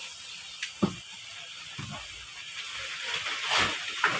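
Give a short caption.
Hot oil sizzling steadily around a batter-coated rosette mold frying a fuljhuri pitha.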